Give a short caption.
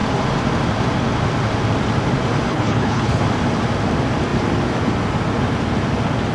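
Steady driving noise inside the cabin of a 1983 Jaguar XJ6: its six-cylinder engine running at an even cruise, mixed with road noise.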